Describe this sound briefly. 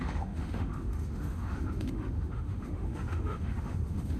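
A husky and a Rottweiler playing, with short dog sounds coming again and again over a steady low rumble.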